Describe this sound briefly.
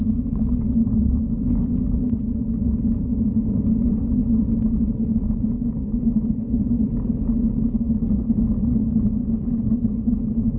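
Steady rumble of riding along a paved path: wind buffeting the microphone and wheels rolling, with a constant low hum underneath.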